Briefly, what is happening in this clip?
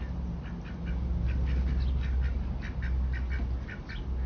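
Ducks quacking on and off, with several louder goose honks standing out, over a steady low drone of city noise.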